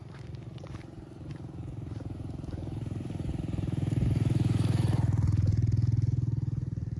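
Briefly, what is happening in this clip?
An engine vehicle, heard as a motorcycle, passing by.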